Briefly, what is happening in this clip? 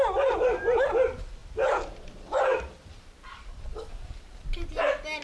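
A dog barking repeatedly in short barks.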